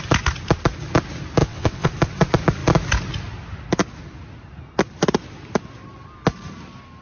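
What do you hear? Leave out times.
Aerial fireworks going off.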